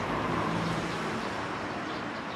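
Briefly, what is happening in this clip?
A motor vehicle passing close by.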